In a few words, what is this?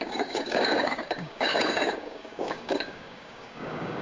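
ceramic pots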